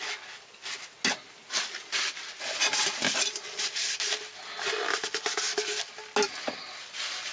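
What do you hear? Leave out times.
A wet sponge rubbing and scrubbing dried porridge residue from the inside of a metal camping cook pot, with a few sharp knocks as the pot is handled. The residue comes away easily.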